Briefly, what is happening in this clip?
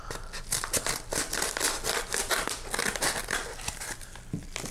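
A padded kraft-paper mailer crinkling as it is handled and opened: a dense run of quick, irregular crackles.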